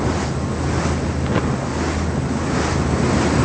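Passenger ferry under way: a steady low engine drone beneath the rush of water churned along the hull, with wind blowing across the microphone.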